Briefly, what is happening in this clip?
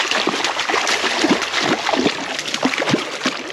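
A hooked brown trout thrashing and splashing at the water's surface, a quick, irregular run of splashes over the running creek.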